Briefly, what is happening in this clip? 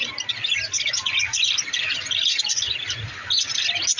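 A flock of budgerigars chattering together: a dense, unbroken warble of many overlapping chirps and squawks.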